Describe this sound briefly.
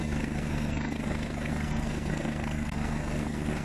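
Twin-turbine Eurocopter EC145 helicopter running close by at hover, a steady blend of rotor and turbine noise.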